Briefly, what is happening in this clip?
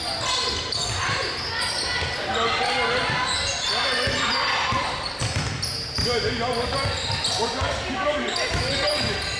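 Basketball game sounds echoing in a gymnasium.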